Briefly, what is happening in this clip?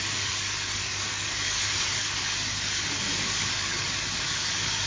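Industrial machinery on an inkjet marking line running continuously: a steady loud hiss with a low hum underneath.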